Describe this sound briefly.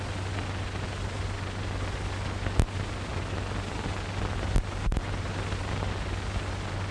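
Steady hiss and low hum of an old optical film soundtrack.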